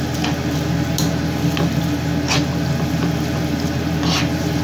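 Vermicelli noodles frying in oil in a nonstick pan while being stirred with a spatula: wet, squishy stirring with a sharp click or scrape about once a second. A steady low hum runs underneath.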